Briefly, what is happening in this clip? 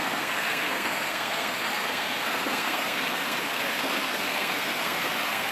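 Small creek spilling over rock ledges in little cascades: a steady rush of running water.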